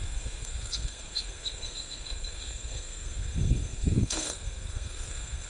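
A fishing slingshot is fired about four and a half seconds in: a single sharp snap as the rubber bands release a line-tethered arrow, just after some low handling thumps. Earlier, a bird calls a short run of high notes that come quicker and fainter.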